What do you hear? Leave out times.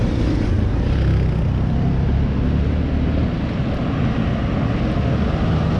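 Car driving along a highway.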